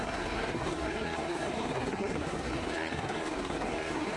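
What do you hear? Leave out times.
Navy SH-60 Seahawk helicopter in flight.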